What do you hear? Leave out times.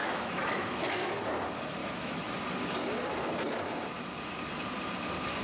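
Mebor HTZ 1200 PLUS horizontal band sawmill running while sawing softwood: a loud, steady mechanical noise with a faint high whine.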